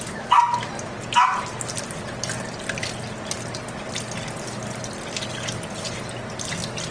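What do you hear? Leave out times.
Kitchen sink faucet running steadily as a puppy is rinsed under the stream.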